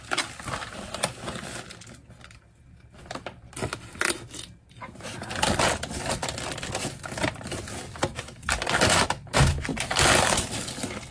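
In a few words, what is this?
plastic packaging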